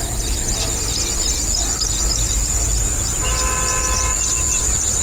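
Rural outdoor ambience: a steady high-pitched drone of insects with many short bird chirps over it, above a low rumble. A brief steady pitched tone sounds about two-thirds of the way in.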